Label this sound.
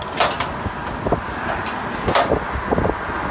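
footsteps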